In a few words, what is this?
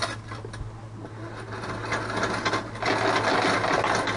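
coin sorter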